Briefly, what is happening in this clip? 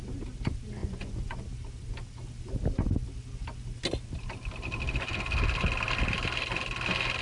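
Repaired McClintock chime clock movement running on test.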